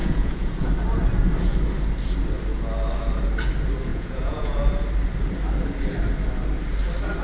Oxford, Oxfordshire, UK - Storm during a late night world cup match
I rushed outside during half time of a world cup match this summer.....
15 June, ~00:00